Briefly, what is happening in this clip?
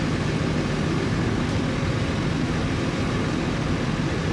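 Steady outdoor background noise: an unbroken low rumble with hiss, without separate events, of the kind that distant traffic makes.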